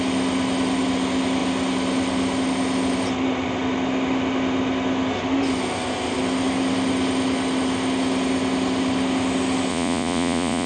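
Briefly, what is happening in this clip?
Skip loader truck running with a steady machine hum as its hydraulic lifting arms lower a skip bin onto the truck bed.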